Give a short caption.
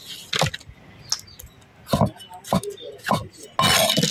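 Kitchen knife chopping and slicing tomato on a thick wooden cutting board.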